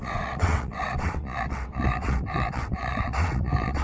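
Elderly Labrador Retriever panting hard and fast, about four breaths a second, winded after running.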